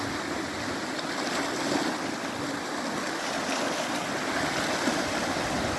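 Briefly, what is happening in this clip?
Sea surf breaking and washing over a flat rocky shoreline in a steady rush, with wind buffeting the microphone.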